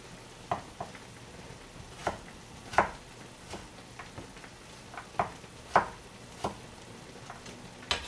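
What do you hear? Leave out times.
Kitchen knife slicing radish pieces on a plastic cutting board: irregular, sharp knocks, about fifteen in all, over a faint steady hiss.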